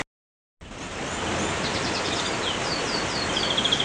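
Caged finches chirping faintly over a steady hiss: a few short falling calls and a quick trill near the end. The sound cuts out completely for about half a second just after the start.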